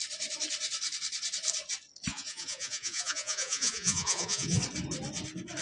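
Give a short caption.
Sandpaper rubbed in quick back-and-forth strokes over the friction linings of a Honda Aviator's CVT centrifugal clutch shoes, smoothing them.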